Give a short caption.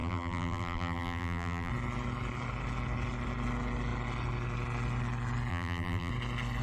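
Cummins KT19 525 hp inline-six marine diesel of a fishing boat running steadily under way: a loud, even drone with a deep hum that does not change in pitch.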